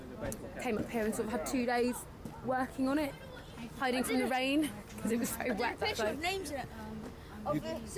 Efford Walk Two: Crazy Glue groupss mural - Crazy Glue groupss mural
Plymouth, UK